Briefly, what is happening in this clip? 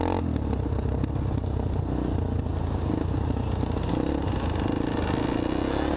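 Engine of an all-terrain vehicle running continuously under way close to the microphone, its pitch rising and falling a little with the throttle, over a steady rush of wind and road noise.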